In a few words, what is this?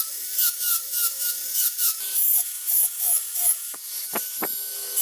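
rotary tool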